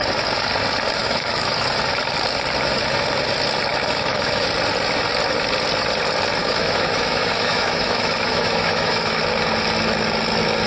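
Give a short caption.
Helicopter flying low overhead, its rotor and turbine running steadily.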